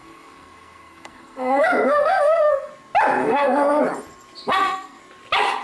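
Cairn terrier barking at a cat in play: two long barks of wavering pitch, then two short sharp barks about a second apart.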